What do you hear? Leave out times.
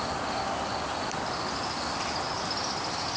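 Outdoor ambience of insects trilling steadily, with a few bird chirps now and then and a few faint clicks.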